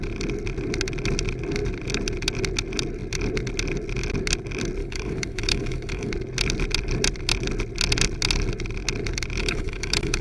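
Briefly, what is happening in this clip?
Wind rushing over a bicycle-mounted camera's microphone, with tyre and road noise from riding on tarmac and frequent small knocks and clicks.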